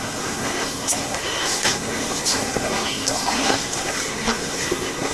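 Scattered soft crunches and crackles of powdery blender-crushed ice, with a metal spoon scraping and digging into the ice near the end.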